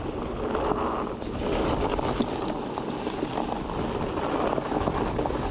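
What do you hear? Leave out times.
Mountain bike rolling down a dirt trail: a steady rumble of knobby tyres on dirt and wind buffeting the microphone, with scattered clicks and rattles from the bike.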